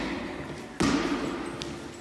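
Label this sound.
ball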